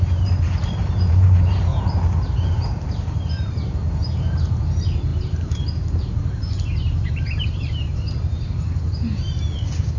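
Outdoor ambience: small birds chirping in short repeated notes over a steady low hum.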